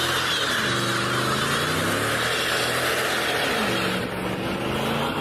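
Chevrolet Corvette V8 revving through a burnout, its pitch dipping and climbing back about three times, over a steady hiss from the spinning rear tyres.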